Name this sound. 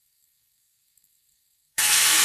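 water tap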